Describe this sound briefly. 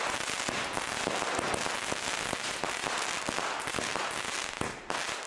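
Lesli Super Mad Dentist consumer firework battery firing. It opens with a loud, dense rush of shots.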